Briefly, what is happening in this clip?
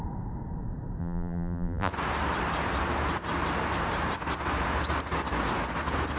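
Chickadee calling.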